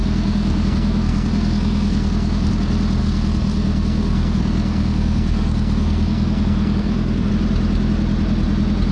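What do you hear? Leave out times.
Ford 8N tractor's four-cylinder flathead petrol engine running steadily under way, on a newly fitted replacement carburetor.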